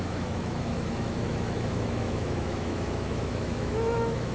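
Steady low hum and rumble of a subway train standing in the station, with a brief higher tone about three and a half seconds in.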